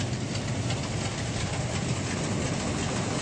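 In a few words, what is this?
truck engine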